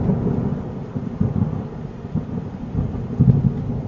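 Thunder rumbling with rain falling. The rumble swells again about three and a half seconds in, then dies away near the end.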